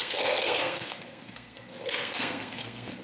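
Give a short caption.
Paper and plastic wrapping crinkling and rustling in irregular bursts as a wrapped bundle is unwrapped by hand.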